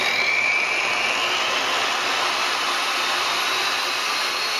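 Tacklife PPGJ01A 1500 W variable-speed rotary buffer polisher running with no load on its pad. Its motor whine rises steadily in pitch as the speed is stepped up from the lowest to the highest setting.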